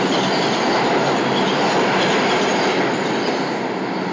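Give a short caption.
New York City subway train passing through the station at speed.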